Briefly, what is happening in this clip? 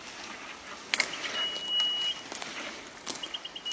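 GDD Beep Mat prospecting detector beeping as it is dragged over ground.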